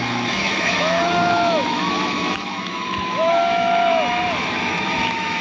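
Large concert crowd cheering and applauding at the end of the set, with long whoops that rise, hold about a second and fall rising above the roar.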